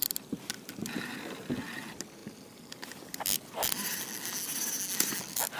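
Fishing reel ratcheting and whirring as a strong hooked carp is played on the rod, with scattered sharp clicks and a louder stretch of whirring from about four seconds in.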